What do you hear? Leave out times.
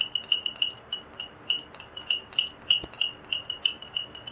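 Small gourd tapped with a thin stick, each strike giving a short, bright ringing tone. The taps start sparse.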